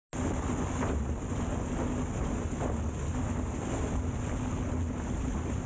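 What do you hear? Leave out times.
Rotax 582 two-stroke twin engine and propeller of an ultralight running steadily, with heavy wind buffeting on the microphone.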